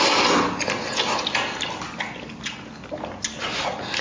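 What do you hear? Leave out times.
A person slurping instant noodles off chopsticks in three long, loud slurps.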